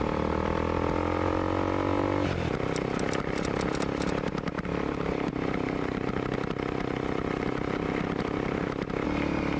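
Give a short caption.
Sport motorcycle engine running under way, its pitch climbing and falling with the throttle, with a few sudden drops and re-climbs, over steady wind noise.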